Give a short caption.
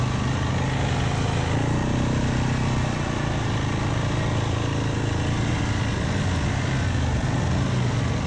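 ATV engine running close by, its pitch rising and falling repeatedly with the throttle as it rides.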